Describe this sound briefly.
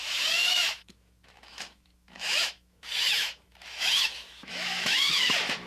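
Power drill running in about six short bursts, its pitch rising and falling with the trigger, as it drills and drives 2-inch screws into pine blocks.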